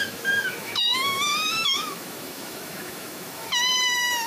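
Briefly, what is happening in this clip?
Kittens meowing over and over while begging to be fed: five high-pitched meows.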